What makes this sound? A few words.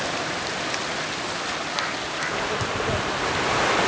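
ocean waves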